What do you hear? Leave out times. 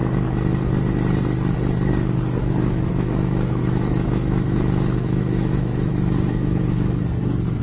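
Cruiser motorcycle engine running at a steady cruising pace, with wind and road noise.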